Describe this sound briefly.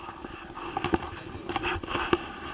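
Harness straps and clothing rubbing and scraping against a close action camera, with scattered clicks from buckles and fittings.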